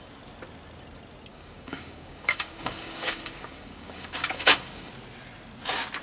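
Scattered small metal clicks and knocks from a bearing cap being fitted over the crankshaft of a Reliant 850 engine, with the sharpest click about four and a half seconds in.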